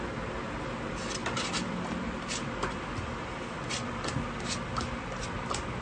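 Tarot cards being drawn from a deck and laid down one after another on a tabletop: faint, irregular light clicks and slides.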